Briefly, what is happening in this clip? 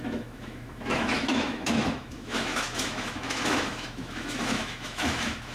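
Refrigerator being loaded: containers knocking and clattering against the shelves, rustling in between, and the fridge door shut.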